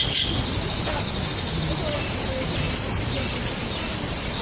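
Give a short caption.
Small birds chirping repeatedly over a background of insects.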